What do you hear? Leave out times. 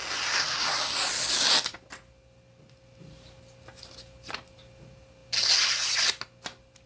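Steel knife blade being sharpened by hand on a wet waterstone: repeated scraping strokes in several stretches, broken by abrupt cuts and quieter gaps.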